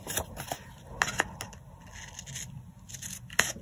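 Scissors snipping through a strip of patterned paper, trimming the excess flush with the edge of a card panel. A few separate, irregular snips with paper rustling between them; the sharpest snip comes near the end.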